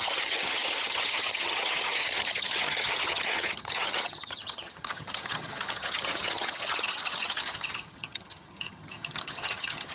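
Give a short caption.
A plastic snack bag crinkling loudly as it is opened and handled.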